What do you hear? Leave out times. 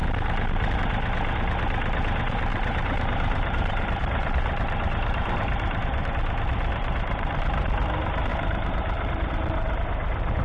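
David Brown 780 Selectamatic's 2.7-litre three-cylinder diesel engine running steadily, heard close up from beside the engine block. It is working under load, pulling a plough through the field.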